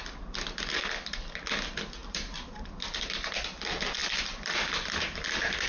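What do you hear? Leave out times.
Irregular rapid clicking and tapping of small dogs' claws on a wooden floor.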